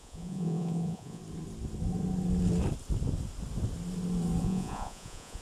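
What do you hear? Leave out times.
Tauros cattle (back-bred aurochs) lowing.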